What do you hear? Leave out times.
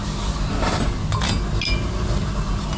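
Small metal parts of a DLP projector's optical block and its aluminium DMD heat sink clicking and knocking as they are handled and fitted together with a screwdriver, a few sharp taps scattered through, over a steady low hum.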